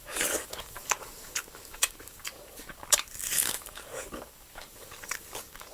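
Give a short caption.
A person chewing and eating rice and curry by hand, close to the microphone: a steady run of wet mouth clicks and smacks, with a few louder ones.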